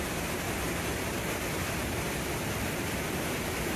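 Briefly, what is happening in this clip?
Trümmelbach Falls, glacier-fed waterfalls plunging through a narrow rock gorge: a loud, steady roar of crashing water.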